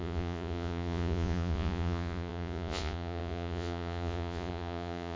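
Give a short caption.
A London bus running along the road: steady engine and road rumble with a constant whine, the low rumble swelling and easing, and a few short rattles and clicks.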